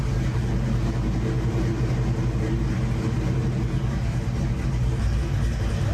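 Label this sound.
car engine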